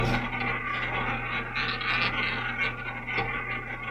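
Roulette ball rolling around the wooden ball track of a double-zero roulette wheel: a faint, steady scraping whir, with a low steady hum underneath.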